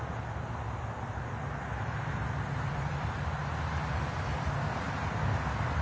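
Steady outdoor background noise: a low rumble with a hiss over it, with no distinct knocks or events.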